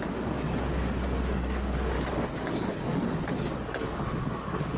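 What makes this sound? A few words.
steam train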